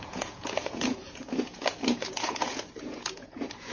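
Foil cookie wrapper crinkling in the hands, with irregular crackles throughout.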